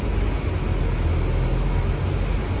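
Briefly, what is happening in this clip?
Cabin sound of a Scania K320UB city bus running, with a steady low rumble from its Scania DC9 diesel engine and drivetrain that swells and eases a little.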